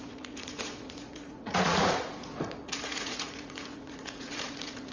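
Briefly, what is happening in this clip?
Plastic bag of soft flour tortillas crinkling as it is opened and handled, in many small rustles.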